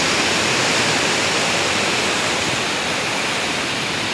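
Steady hiss of sea surf breaking on a beach, an even wash with no single wave standing out, easing slightly toward the end.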